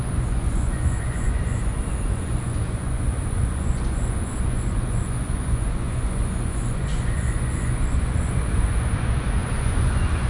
光復公園, Hsinchu City - Birds call
in the park, Birds call, Binaural recordings, Sony PCM D100+ Soundman OKM II